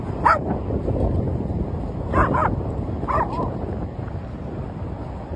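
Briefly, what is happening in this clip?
A dog giving short, high-pitched play yips and barks, about ten in clusters, over steady wind and surf noise.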